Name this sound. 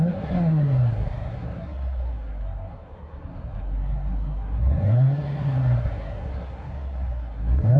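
car exhaust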